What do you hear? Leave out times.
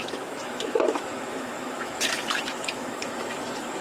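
Water dripping and sloshing, with scattered sharp clinks and knocks of cured pork ribs and cookware being handled as the salty ribs are readied for blanching.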